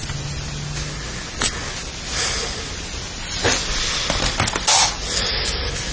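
Handling noises: four short knocks and rustles, the loudest about five seconds in, over a steady background hiss.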